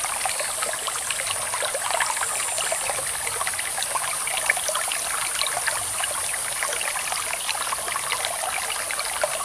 種瓜坑溪, 成功里 - Bird and stream sounds
Small streams, In the middle of a small stream, Bird sounds
Zoom H2n Spatial audio